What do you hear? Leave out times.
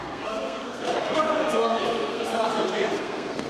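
Several voices shouting at once in a large, echoing gym hall, with a few dull thuds of blows landing.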